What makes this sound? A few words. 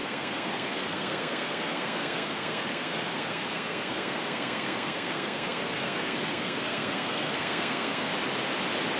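wind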